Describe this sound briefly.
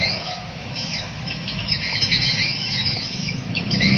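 Electric arc welder crackling as a tack weld is struck on a corner joint of 2x4 hollow steel tube.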